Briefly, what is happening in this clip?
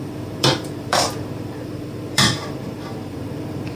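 Metal soup ladle clinking against a stainless steel pot and a glass bowl while serving soup.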